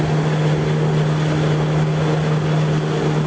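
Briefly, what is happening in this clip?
Jet ski engine running under way, a droning hum over a rush of water and wind.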